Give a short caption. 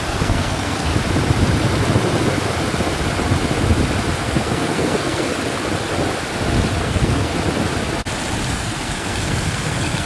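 Paddlewheel aerators churning the water of fish-farm tanks: a steady rushing splash.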